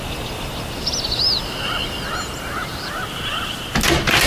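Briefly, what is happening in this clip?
Small birds chirping and trilling.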